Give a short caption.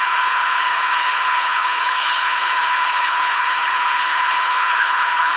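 A transistor radio's speaker plays a steady single test tone over loud hiss. The tone is the amplitude-modulated 455 kHz signal from a signal generator, demodulated by the Zenith Royal 51's circuitry while its IF transformers are being aligned.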